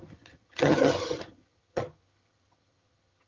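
Household handling noises: a sharp knock, a short scraping rub about a second later and a click, then quiet.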